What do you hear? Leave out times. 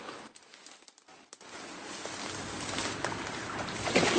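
Water splashing as a hooked pike thrashes at the surface. There are two surges of splashing.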